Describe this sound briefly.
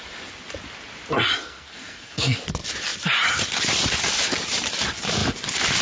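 Dry corn leaves and stalks rustling and crackling close to the microphone as someone pushes through a cornfield.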